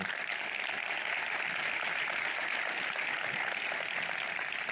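Audience applauding: a dense patter of many hands clapping, starting abruptly and thinning out near the end.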